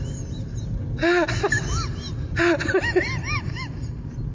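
Small dog barking: two sharp barks about a second and a half apart, each followed by a few quicker yaps, over a steady low hum.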